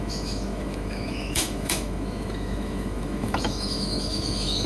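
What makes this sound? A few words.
metal parts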